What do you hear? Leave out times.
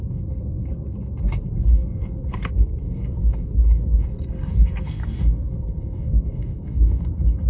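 A deck of oracle cards being shuffled by hand: a run of soft, irregular card flicks and slides, over a low steady rumble with occasional low thumps.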